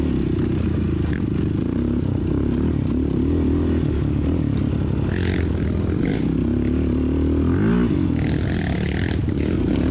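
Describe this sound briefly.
Sport quad's single-cylinder four-stroke engine running under throttle, its pitch rising and falling again and again as the rider gets on and off the gas.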